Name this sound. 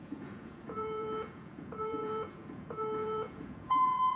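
timer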